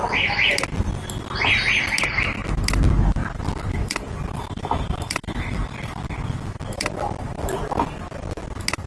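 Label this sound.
keyboard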